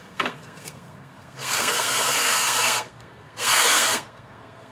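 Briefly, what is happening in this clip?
Cordless drill boring a hole through the air box.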